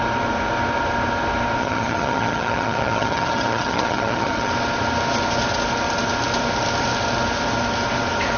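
Liquid nitrogen poured over a rubber balloon, hissing faintly as it boils off, with a few light crackles as the balloon freezes and shrivels. A steady hum with several fixed tones, typical of room ventilation, runs underneath and is the loudest sound.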